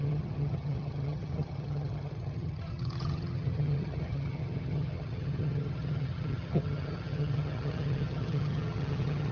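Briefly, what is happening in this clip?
1945 Farmall B tractor's four-cylinder engine running steadily at a low, even speed as the tractor drives on pavement. It grows louder as the tractor comes close.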